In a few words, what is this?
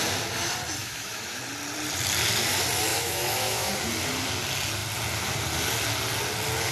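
car engine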